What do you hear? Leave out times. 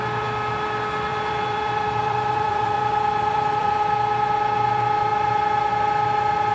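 Metal lathe running, turning metal bar stock, with a steady machine whine held at a few fixed pitches.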